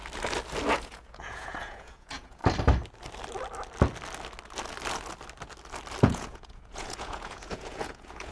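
A clear plastic bag crinkling around a dot-matrix printer as the printer is lifted and handled, with three dull thumps about three, four and six seconds in.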